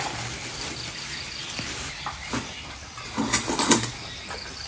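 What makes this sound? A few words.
plastic bag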